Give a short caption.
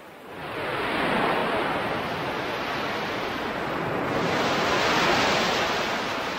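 Ocean surf washing onto a shore.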